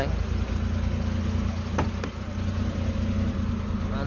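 A car engine idling steadily, with one sharp click about two seconds in and a fainter one just after.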